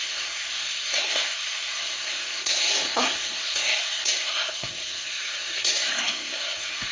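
Duck meat curry sizzling in a wok while a metal spatula stirs it. From about two and a half seconds in, the spatula gives several sharp knocks and scrapes against the pan.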